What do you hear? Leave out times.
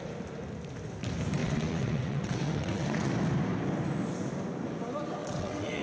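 Indistinct voices of players calling out in a large sports hall, with the thuds of a futsal ball being kicked and bouncing on the wooden floor.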